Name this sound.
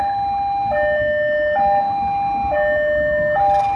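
level crossing alarm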